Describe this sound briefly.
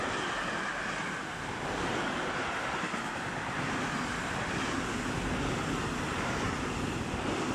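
Container freight train passing through at speed.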